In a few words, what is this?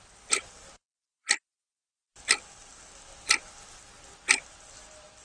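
clock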